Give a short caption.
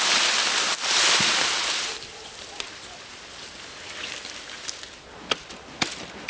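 Dry reed stalks rustling and crackling loudly as an armful is gathered and pressed into a bundle.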